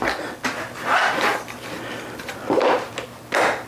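ToughBuilt tool pouch being clipped onto a tool belt: rustling of the pouch and a few sharp plastic clicks, the sharpest near the end as the clip latches.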